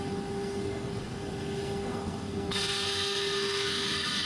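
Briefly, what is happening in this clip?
Automatic label-printing unit of a CNC panel router at work.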